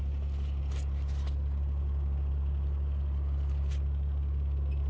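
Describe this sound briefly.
Fire truck's Cummins diesel engine idling with a steady low hum, with scattered light clicks and knocks from its metal compartment doors and latches being handled.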